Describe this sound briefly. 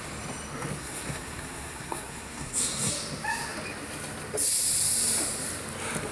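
A car's engine and road noise heard from inside the cabin while driving slowly, a steady low hum.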